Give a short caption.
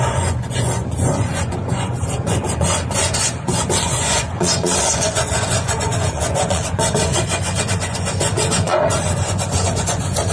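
Fingers pressing and pushing coarse powder along a steel plate.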